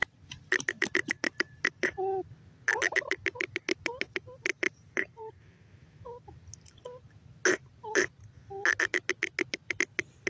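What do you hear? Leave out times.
Female grey francolin calling close by.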